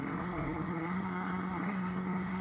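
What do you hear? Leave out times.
AKT TT 250 Adventour motorcycle engine running under way. Its pitch climbs and eases off a few times as the rider opens and closes the throttle, over a steady rush of wind and road noise.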